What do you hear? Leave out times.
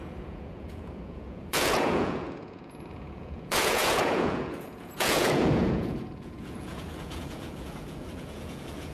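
Taurus PT111 G2 9mm pistol firing about twenty shots, each ringing out with a reverberant tail in an enclosed range booth. Four shots come slowly.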